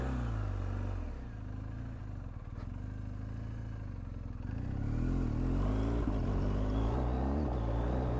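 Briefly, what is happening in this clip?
BMW R1250 GS Adventure's boxer-twin engine under way, its revs rising and falling again and again with the throttle.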